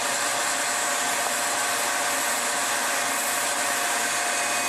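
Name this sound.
CNC mill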